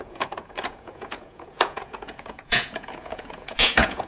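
Hand-cranked Cuttlebug die-cutting machine being cranked to roll the cutting plates and Spellbinders die through: an irregular run of clicks, with two loud sharp clacks, one about two-thirds of the way in and one near the end.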